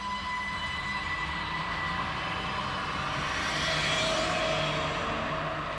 Margarethenhöhe, Essen, Deutschland - essen, laubenweg, tram station
An der Strassenbahnhaltestelle Laubenweg - Der Klang der Ankunft einer Bahn, ein kurzer Halt, die Weiterfahrt. Der Klang verschwindet im allgemeinen Rauschen des Stadtverkehrs.
At a tram station - the arrival of the tram, a short stop and the departure fading into the city traffic sound.
Projekt - Stadtklang//: Hörorte - topographic field recordings and social ambiences